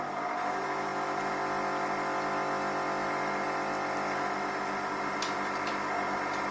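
A steady, faint machine hum made of several even tones, starting a moment in.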